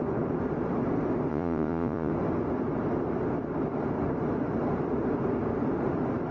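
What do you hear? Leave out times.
Steady airliner cabin noise in flight, heard from inside the cabin: an even, unbroken rush of engine and airflow noise, deep and full, with no changes.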